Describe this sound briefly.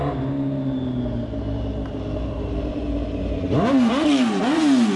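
2004 Kawasaki ZX-10R's inline-four engine accelerating through the gears.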